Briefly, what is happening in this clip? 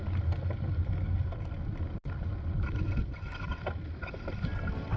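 Wind buffeting an action camera's microphone while cycling through typhoon rain, a steady low rumble with the hiss of tyres on wet road.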